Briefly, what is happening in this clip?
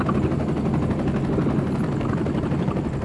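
Float-equipped Bell 206 JetRanger helicopter coming in to land, its rotor blades chopping fast and evenly over the engine's running.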